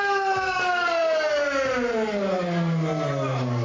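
A siren wailing and winding down, its pitch falling steadily and smoothly over about four seconds.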